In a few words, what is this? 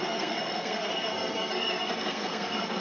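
train horn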